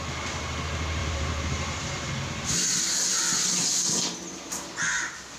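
Low rumble of air buffeting the microphone as a plastic hand fan is waved close to it, then a hiss of water running from a kitchen tap for about a second and a half, about two and a half seconds in.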